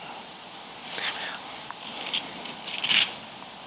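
Paper rustling faintly as notes are handled at a lectern: a few short, soft rustles about a second apart.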